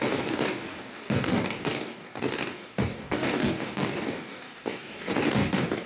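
Aerial fireworks shells bursting in quick, irregular succession: a dense run of sharp bangs and crackles, with louder booms about one and a half seconds in, midway, and near the end.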